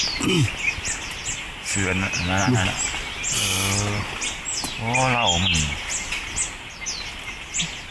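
Wild birds chirping: a rapid, continuous run of short, high, falling chirps, with a man's low voice saying a few brief words.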